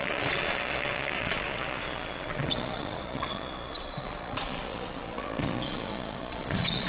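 Badminton rally: a shuttlecock struck by rackets several times, with sports shoes squeaking on the wooden court floor, in a large sports hall.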